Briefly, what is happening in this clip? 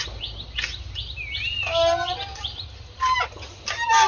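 Small birds chirping and calling.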